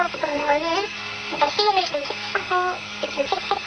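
A person speaking Korean in an interview, over a steady electrical hum.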